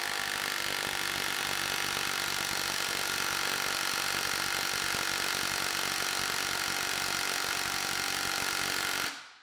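Milwaukee M18 Gen 2 cordless impact wrench hammering steadily on a bolt in a torque-test dyno, its baseline run with a standard socket. It stops suddenly near the end.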